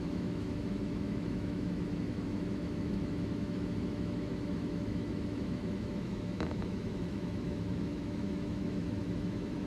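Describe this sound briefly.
Steady jet engine roar heard from inside the cabin of a Boeing 767-300ER, with a constant low hum under it.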